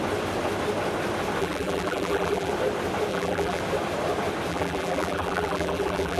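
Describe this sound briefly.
Large multi-cylinder hot-bulb stationary engine running steadily, an even mechanical clatter, with its blowlamps burning to heat the hot bulbs.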